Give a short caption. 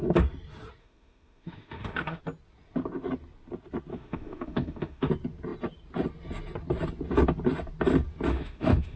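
Plastic outer cover of a Chinese diesel air heater being pressed back onto the unit by hand: a run of irregular plastic clicks, taps and knocks.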